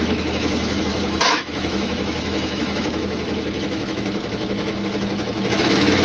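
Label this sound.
vibrating sieve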